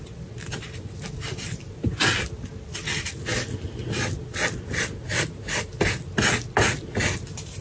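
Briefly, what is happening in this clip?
Filler being mixed by hand, faint, short irregular scraping and stirring strokes.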